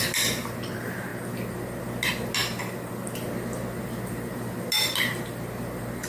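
Metal spoon clinking against a ceramic bowl as stew is scooped out: three pairs of light clinks, near the start, a little over one and a half seconds in, and about four and a half seconds in.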